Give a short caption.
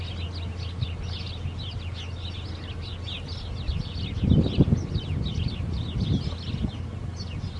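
Many small birds chirping at once, a dense, continuous chatter of short high chirps over a low steady rumble.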